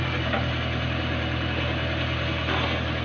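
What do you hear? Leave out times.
Backhoe loader's diesel engine running steadily while the backhoe arm digs, with a few sharp clanks from the bucket and arm.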